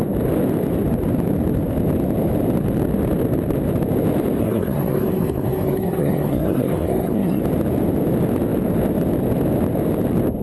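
Loud wind buffeting the microphone of a head-mounted action camera, with airflow from flying under a paraglider in strong, gusty wind. It is a steady low rumble that eases briefly near the end.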